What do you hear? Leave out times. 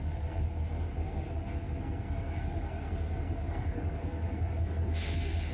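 CN diesel locomotive 4790 approaching, its engine's low drone growing steadily louder.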